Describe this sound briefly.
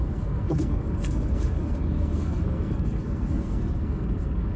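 Steady low rumble of a car, heard from inside its cabin.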